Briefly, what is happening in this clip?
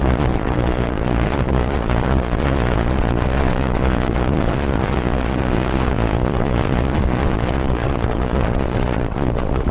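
Heavy wind buffeting the microphone over the steady rush of water and spray along the hull of a 60-foot Symbol motor yacht running at speed through choppy seas.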